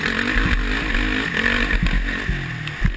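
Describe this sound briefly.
Honda CRF450R's single-cylinder four-stroke engine revving up and down with the throttle as the motocross bike is ridden over a dirt track, heard from a helmet camera with heavy wind rumble.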